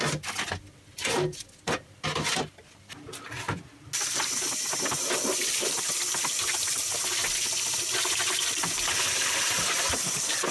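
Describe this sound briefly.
Sheet-metal barbecue parts knocking against each other and the plastic bowl.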